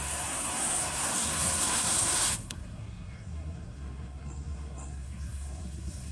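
Hand-pump pressure sprayer spraying liquid in a loud, steady hiss that cuts off suddenly about two and a half seconds in. A low steady rumble continues underneath.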